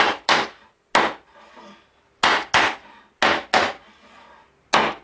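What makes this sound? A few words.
hand saw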